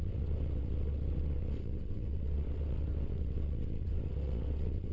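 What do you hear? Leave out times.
Tuff truck's engine idling, heard from inside the cab: a loud, even, low rumble that holds steady without revving.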